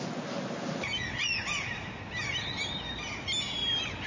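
Birds chirping quietly in the background: a series of short, high, rising and falling calls that begin about a second in.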